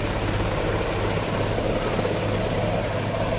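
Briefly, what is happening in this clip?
A formation of three large military helicopters flying low overhead.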